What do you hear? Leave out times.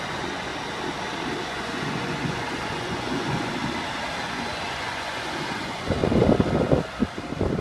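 A vehicle engine running steadily and gradually growing louder.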